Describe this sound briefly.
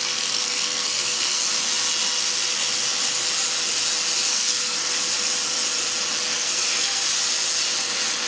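Angle grinder with a small dry diamond core bit running and grinding a hole through a thin porcelain tile slab, a steady motor whine over a gritty hiss.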